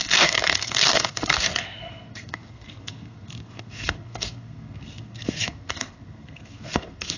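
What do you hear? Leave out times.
Trading-card booster pack wrappers being torn open.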